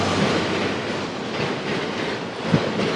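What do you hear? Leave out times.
Freight train of autorack cars rolling past at close range: a steady rumble of wheels on rail with irregular clattering.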